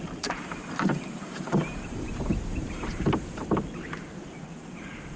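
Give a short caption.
Scattered hollow knocks and taps on a plastic fishing kayak as rods and gear are handled aboard, with a low rumble underneath.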